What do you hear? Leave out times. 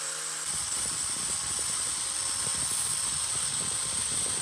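Angle grinder spinning a polishing wheel against a steel knife blade: a steady high motor whine and hiss that shifts abruptly in pitch and tone several times.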